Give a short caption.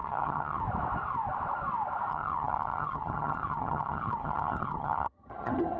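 A vehicle siren on a fast yelp.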